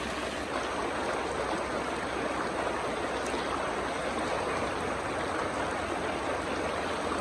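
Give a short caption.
A shallow, fast stream running over rocks and small rapids: a steady rush of water.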